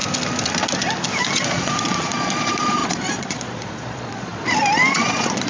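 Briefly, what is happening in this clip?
Plastic ride-on toy quad driving over gritty asphalt: many sharp clicks and crackles from its wheels over grit and twigs, with a wavering whine that dips, rises and holds steady.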